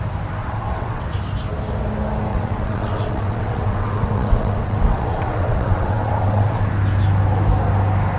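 Insects buzzing in a steady low drone that drops in pitch about halfway through, with a few faint, short high chirps.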